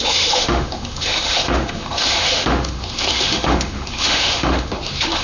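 Manual hand pump on a large bottled-water jug being pushed down about once a second, each stroke a knock followed by a gush of water splashing into a pan.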